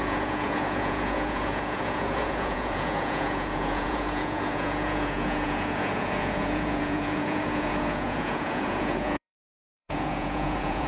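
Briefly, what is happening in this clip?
Machinery of a wood sawdust drying and pelletizing line running: loud, continuous mechanical noise with a steady hum.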